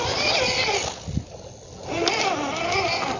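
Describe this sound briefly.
Axial SCX10 II RC crawler truck's electric motor and gear drive whining, its pitch wavering up and down with the throttle.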